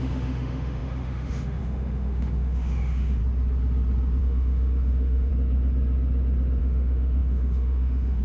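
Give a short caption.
2005 Ford GT's supercharged 5.4-litre V8 idling steadily at about 1,000 rpm, still warming up after a cold start.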